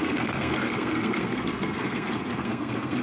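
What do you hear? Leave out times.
Small plastic toy twin-cylinder V steam engine running fast, with a rapid, even mechanical clatter from its cylinders and crank.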